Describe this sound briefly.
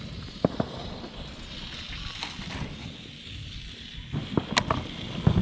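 Wind buffeting the microphone in a steady low rumble, over a faint steady hiss. A few sharp pops cut through.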